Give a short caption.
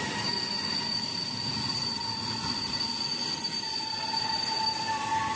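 Freight train of hopper wagons hauled by an E494 electric locomotive rolling past at close range.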